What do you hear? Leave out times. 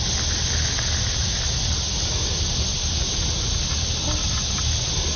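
Hot water poured in a thin, steady stream onto coffee grounds in a cloth handkerchief filter, a soft continuous trickle, with a steady high hiss behind it.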